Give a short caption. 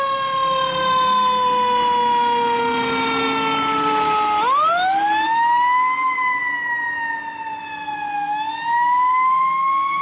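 Fire truck siren on a tiller ladder truck responding to a call.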